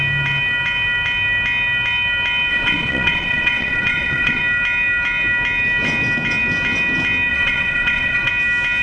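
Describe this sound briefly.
Railroad grade-crossing bell ringing in a steady repeating beat.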